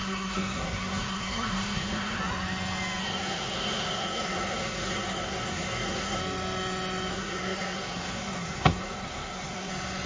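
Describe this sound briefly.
Radio-controlled model helicopter's glow-fuel engine and rotors running steadily in flight, the pitch shifting a little as it manoeuvres.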